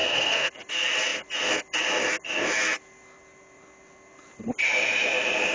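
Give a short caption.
Wood lathe turning tool cutting a small spinning spindle blank in a series of passes to take down its thickness.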